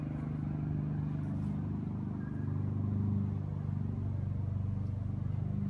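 A steady, low, unchanging drone of a running engine.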